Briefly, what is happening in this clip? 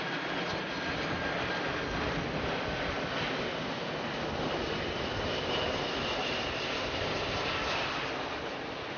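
Jet engines of a McDonnell Douglas MD-11 tri-jet on final approach.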